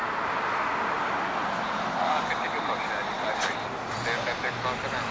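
Twin jet engines of a Boeing 767-200ER at takeoff power as it climbs out, heard from a distance as a steady rushing noise that swells slightly. People's voices come in over it about halfway through.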